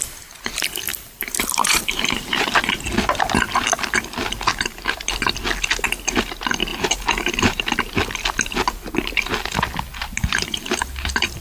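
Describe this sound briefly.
Metal spoon clinking and scraping against a ceramic soup bowl and a plastic rice tub as vegetable soup is spooned over rice, with many irregular sharp clinks.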